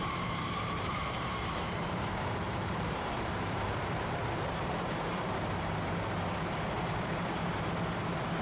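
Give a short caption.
A train at a station platform: a steady, loud running noise.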